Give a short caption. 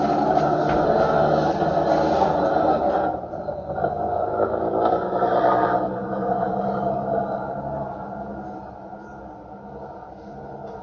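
Desert rally car's engine running hard as it slides past through the sand and drives away.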